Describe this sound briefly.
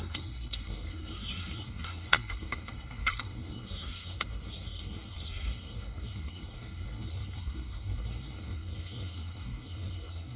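A steady high insect drone with short repeated chirps over a low rumble.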